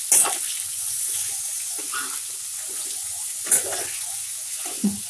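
Chopped vegetables frying in hot tempering oil in a metal kadai, with a steady sizzle. They are stirred with a metal spoon that knocks and scrapes against the pan three times.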